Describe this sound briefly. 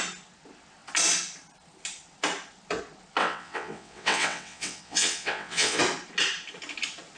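Irregular clusters of short metallic clicks and clinks from a small hand tool turning a bolt at the fender strut of a Harley-Davidson Dyna Fat Bob, as a saddlebag mount is fastened.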